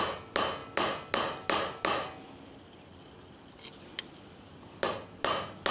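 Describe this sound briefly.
Ball-peen hammer tapping the axle pivot pins of a Victorinox 111 mm pocket knife laid on a steel anvil, setting the pins home.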